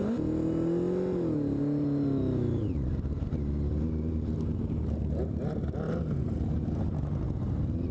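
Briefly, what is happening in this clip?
Motorcycle engine running under throttle, its pitch rising and falling.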